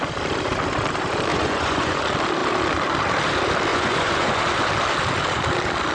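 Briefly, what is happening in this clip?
Motorcycle ridden at speed: a steady rush of wind and road noise with the engine running underneath.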